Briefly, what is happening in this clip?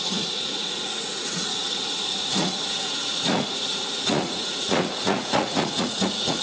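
BR Standard Class 4MT 2-6-0 steam locomotive starting a train. First comes a loud hiss of steam.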